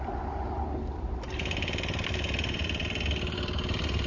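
Brush cutter's small engine running low, then throttled up about one and a half seconds in, adding a higher, even whirr as the freshly sharpened metal blade spins up to cut weeds.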